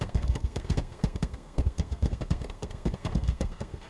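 Typing on a computer keyboard: a quick, irregular run of key clicks with low thumps as the keys bottom out.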